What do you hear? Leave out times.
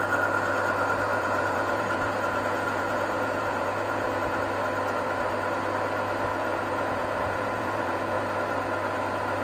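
Metal-turning lathe running under power, its tool taking a cut to true up a tractor clutch-pedal boss held in the chuck.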